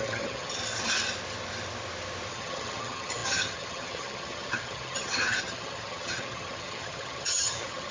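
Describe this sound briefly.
A spatula stirring and scraping soaked puffed rice with onion and tomato in a pan.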